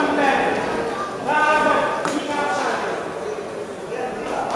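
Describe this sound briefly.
Voices shouting from ringside in a large, echoing sports hall during an amateur boxing bout: several drawn-out calls, with a few sharp knocks in between.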